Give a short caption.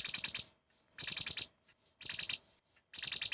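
Bird chirping in five short, evenly spaced bursts, each a quick run of about seven high chirps.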